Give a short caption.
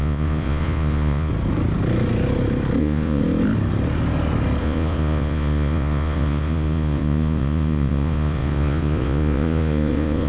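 Motocross motorcycle engines running and revving, with the pitch rising and falling again and again throughout.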